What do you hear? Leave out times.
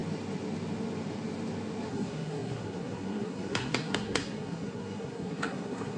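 Steady kitchen machine drone with a constant hum, broken by scattered clinks and clanks of metal pots, utensils and lids.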